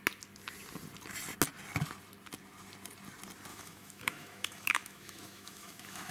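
A puppy chewing food from a stainless steel bowl and nosing about close to the microphone: scattered crunches, clicks and scrapes.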